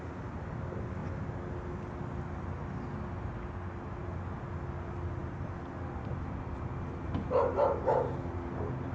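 A dog barks three times in quick succession about seven and a half seconds in, over the steady hum of helicopters running on the ground.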